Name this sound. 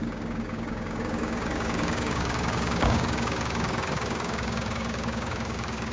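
truck engine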